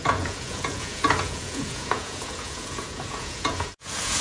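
Wooden spatula stirring chopped onions frying in a metal pot: a few scrapes and knocks against the pot over a low sizzle. After a brief break about three and a half seconds in, the sizzling is louder.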